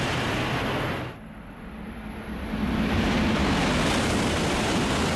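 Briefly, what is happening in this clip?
E5-series Shinkansen passing through a station at high speed.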